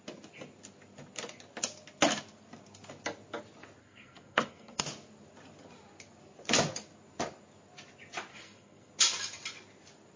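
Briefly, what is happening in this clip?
Screwdriver prying a BMW E46 kidney grille's plastic clips loose from the bonnet, the clips stuck with old glue. It makes sharp plastic clicks and knocks at irregular intervals, about fifteen in all.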